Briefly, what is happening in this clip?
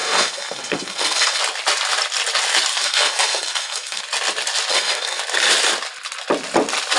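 Clear plastic sheets crinkling and crackling as veggie burger patties are peeled apart by a gloved hand, over the steady sizzle of patties frying on a griddle.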